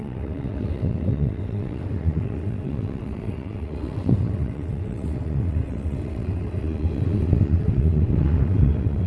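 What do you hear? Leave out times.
Freight train of double-stack intermodal well cars rolling past: a steady rumble of steel wheels on rail.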